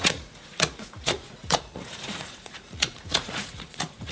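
A large mass of glitter slime, made of several slimes including one with crunchy plastic snow, kneaded and folded by hand, giving irregular sharp clicks and pops about two to three times a second.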